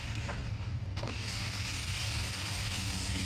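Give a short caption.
Steady low engine rumble under a constant hiss, without breaks.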